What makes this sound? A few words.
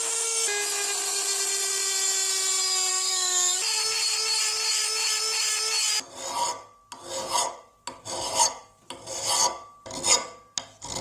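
metal filing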